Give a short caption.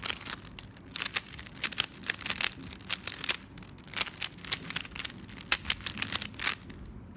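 A 3x3 speedcube being turned fast.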